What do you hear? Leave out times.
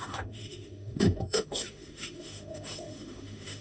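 Dishes being washed by hand at a kitchen sink.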